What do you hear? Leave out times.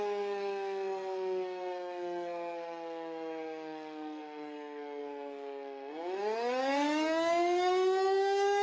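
Elektror S3 rotary siren winding down with falling pitch.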